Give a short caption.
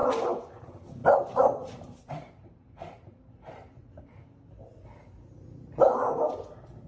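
Dog barking at something outside a glass door.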